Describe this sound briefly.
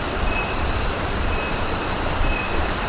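Loud chorus of cicadas.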